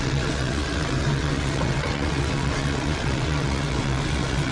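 Pot of white radish soup at the boil on the stove, under a steady low mechanical hum with an even pulse. A single sharp click about two seconds in as a glass lid is set on the pot.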